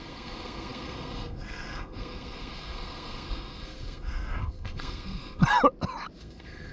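Short, hard breaths blown into a smouldering dry-grass tinder bundle to coax an ember into flame: three or four blows, the loudest a voiced, cough-like burst about five and a half seconds in. Steady wind and surf behind.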